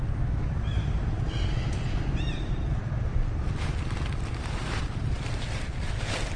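Steady, buffeting low rumble of wind on the microphone, with a few short high chirps about a half to two seconds in. In the second half come several bursts of rustling hiss.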